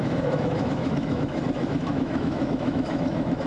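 Fowler B5 steam road locomotive running along a road as it passes close by: a steady, fast mechanical clatter from its engine and motion.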